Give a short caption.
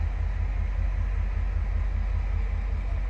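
Diesel-electric shunting locomotive's engine running as it moves slowly through the yard, a steady low rumble.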